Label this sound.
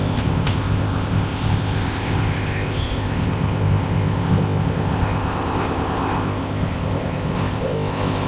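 vehicle engine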